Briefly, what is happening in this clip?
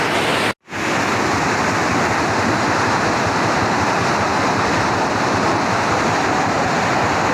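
Muddy floodwater rushing and churning, a loud, steady, continuous wash of water noise.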